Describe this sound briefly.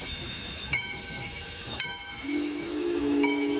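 A steam locomotive sounds its chime whistle in two long blasts, short toots and a final long blast, the grade-crossing signal pattern, while its bell rings at a steady pace. The locomotive's exhaust chuffs and steam hiss run underneath and fade as it goes by.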